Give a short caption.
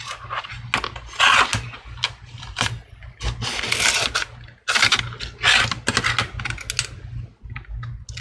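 A pry pick clicking and scraping as it is worked around the edge of a cracked iPhone 11 screen, cutting through the display adhesive to separate the screen from the frame.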